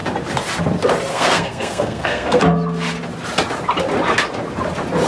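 Hands rubbing and pressing on a stainless-steel sink as it is seated into the bench top: a run of scuffs, scrapes and light knocks. A brief low pitched tone is heard about three seconds in.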